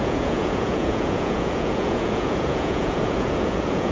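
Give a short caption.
Water thundering through a big weir on the River Thames.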